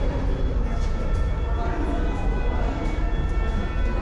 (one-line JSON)
{"title": "Paris, Place De La Republique, Metro station entrance", "date": "2011-05-20 11:15:00", "description": "Metro station entrance", "latitude": "48.87", "longitude": "2.36", "altitude": "39", "timezone": "Europe/Paris"}